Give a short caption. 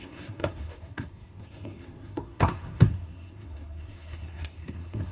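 Cardboard packaging handled by hand: light taps, clicks and scrapes as card inserts and a rigid box are lifted out of a presentation box.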